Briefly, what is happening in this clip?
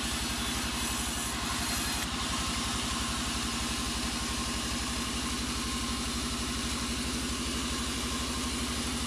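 Sawmill band saw running steadily on its drive engine, with a low, even pulse and hum under the hiss of the blade ripping albasia (sengon) wood. The high hiss of the cut grows and fades a few times as the wood is fed through.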